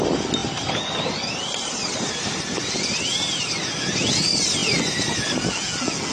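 Fly reel whining as the spool turns while a hooked fish is played, in about five rising-and-falling whines, over a steady rush of wind and water.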